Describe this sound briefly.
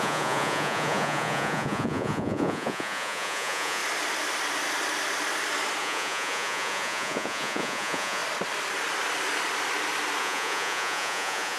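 Vortec 4200 4.2-litre inline-six of a 2006 GMC Envoy idling, heard under the open hood as a steady running noise. The engine is warm and, by its scan data, running lean.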